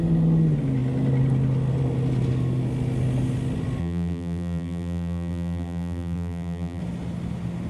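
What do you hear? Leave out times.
Diesel engine of a 2009 Takeuchi TL120 compact track loader running as the machine drives on its tracks over dirt.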